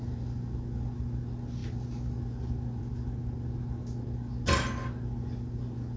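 Plastic sewing clips being handled and fastened onto a folded fabric strip: a few faint ticks, then one sharp click about three-quarters of the way through, over a low steady hum.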